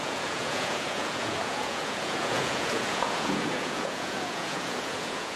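Steady rush of fast-flowing river water, with faint voices underneath.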